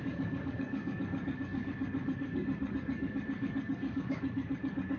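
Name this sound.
engine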